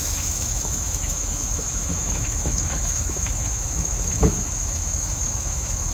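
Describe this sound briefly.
Insects trilling in one steady, high-pitched drone over a low background rumble.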